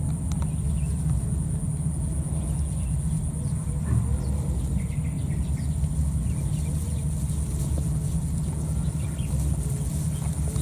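Outdoor ambience by a grassy waterside: a steady low rumble, a constant high-pitched whine, and faint scattered clicks and rustles.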